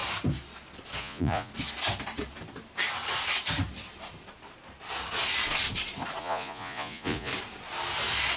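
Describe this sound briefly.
Large kitchen knife chopping and slicing the husk off a young green coconut on a wooden stump.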